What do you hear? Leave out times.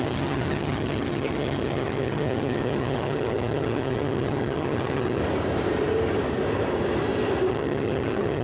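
A long freight train's cars rolling past steadily, a continuous wheel-on-rail rumble with the wheels clicking over the rail joints.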